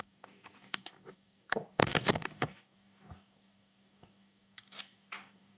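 A string of sharp clicks and knocks, densest and loudest about two seconds in with a few more around five seconds: handling noise as the phone filming the gold pan is moved and repositioned.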